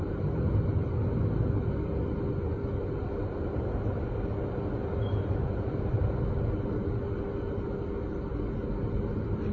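Steady low background rumble with a faint constant hum and no distinct events.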